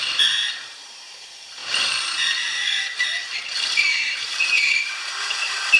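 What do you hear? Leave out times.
Corded single-speed electric drill running at full speed, boring a hole with a 5/16 bit.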